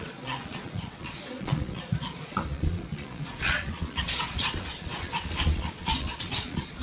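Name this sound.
dog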